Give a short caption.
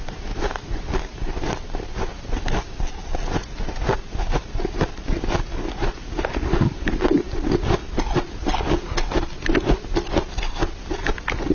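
Close-miked crunching of powdery freezer frost being bitten and chewed, a dense, continuous run of small crackling crunches.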